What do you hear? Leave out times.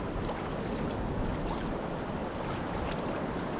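Sea kayak being paddled through choppy sea: a steady wash of small waves against the hull.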